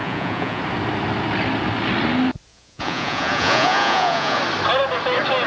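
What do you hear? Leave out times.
Sports car engine revving up and falling back over and over as the car is driven hard through an autocross course, with the pitch climbing and dropping with each acceleration and lift.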